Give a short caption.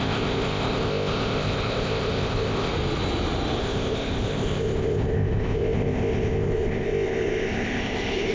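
Airbus A380's four Rolls-Royce Trent 900 jet engines at taxi power as the airliner taxis past.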